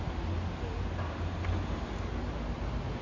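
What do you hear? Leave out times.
Steady rushing outdoor noise with a deep low rumble underneath, with no distinct events.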